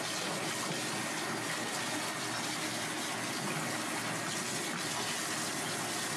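Tap water running in a steady stream and splashing onto pieces of monkfish in a plastic basket as gloved hands rub and rinse them.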